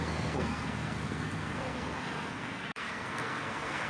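Steady road traffic noise with a low, continuous drone, cut off for an instant about three seconds in.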